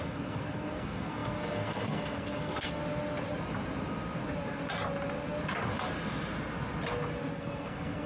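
JCB 3DX backhoe loader working: its diesel engine runs steadily with a faint whine as the arm swings to dump a bucket of earth. About six sharp knocks from the bucket, arm and load break through, the loudest a little over one and a half seconds in.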